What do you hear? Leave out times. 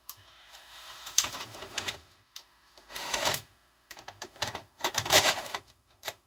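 A 1992 Fisher FVH-4901 VCR's cassette loading mechanism, motor and gears, running in four bursts of clattering and clicking as the loader carries the tape down into the deck and lifts it back out.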